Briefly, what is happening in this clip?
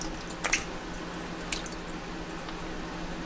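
Water sloshing and dripping in a plastic tub as a gloved hand moves underwater, with many small splashes, drips and wet squishes of the waterproof winter glove.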